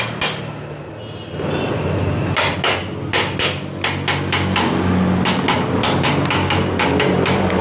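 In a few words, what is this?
power tool parts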